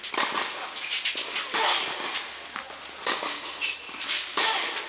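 Tennis balls struck by rackets in a doubles rally: a string of sharp pops at uneven intervals, the loudest about three seconds in and another a little over a second later.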